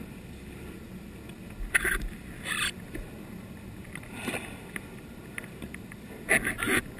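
Underwater scuba breathing: a diver's exhaled bubbles rush past the camera housing in short bursts, about one and a half seconds in, once more in the middle, and again near the end, over a low steady underwater rumble.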